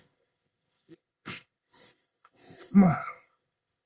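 A person breathing hard while holding a deep kneeling hip-flexor stretch: a sharp breath out about one and a half seconds in, then a loud voiced sigh about three seconds in.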